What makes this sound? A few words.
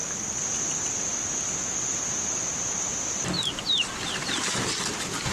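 chicken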